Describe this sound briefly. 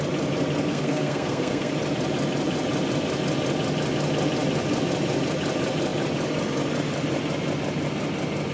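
BMW M62B44TU 4.4-litre V8 idling steadily, heard from outside at the front wheel arches, where its timing-chain rattle is checked for.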